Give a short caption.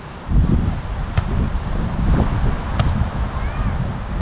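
A volleyball being struck by hand during a rally.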